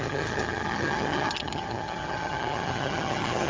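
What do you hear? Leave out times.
Interior running sound of an E233 series 3000 electric train: the traction motor whine sinks slowly in pitch as the train slows, over a steady low rumble with occasional clicks from the wheels and track.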